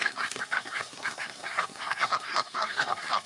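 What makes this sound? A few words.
duck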